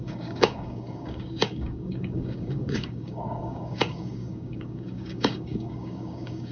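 A knife cutting seasoned ash: six sharp clicks, about a second or so apart, as cuts snap through the wood of a carved spoon, over a steady low hum.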